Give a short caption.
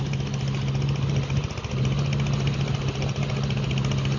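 Caterpillar hydraulic excavator's diesel engine running with a steady hum and fast ticking clatter.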